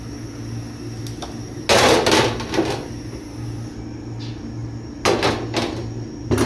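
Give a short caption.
Metal clatter from cooking on an iron tawa over a gas burner.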